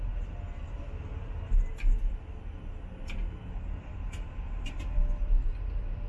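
Ganz KCSV articulated tram running along street track, heard from the driver's cab: a steady low rumble from the running gear, with a handful of short sharp clicks.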